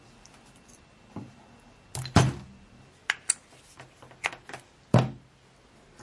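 Knocks and clicks of a black power cable and its plug handled on a workbench and pushed into an orange extension-cord socket. There are about half a dozen sharp knocks, the two loudest about two and five seconds in.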